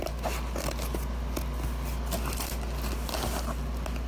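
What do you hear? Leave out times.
Scissors snipping and cutting along the taped edge of a cardboard box, with scattered sharp clicks and crackling of tape and cardboard over a steady low hum.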